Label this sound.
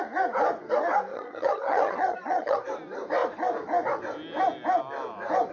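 dog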